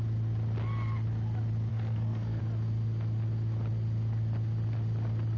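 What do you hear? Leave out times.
Steady low drone of a riverboat's diesel engines running at cruising speed, over a broad rushing of wind and water spray.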